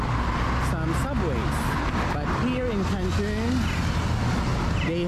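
Busy street traffic: cars, a van and a city bus driving past with a steady low rumble, and voices talking over it.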